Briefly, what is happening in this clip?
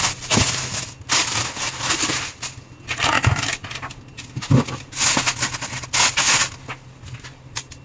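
Plastic bags and packaging rustling and a cloth wiping a cabinet door, in irregular bursts with a couple of light knocks.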